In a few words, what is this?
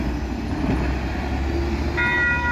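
crossing bell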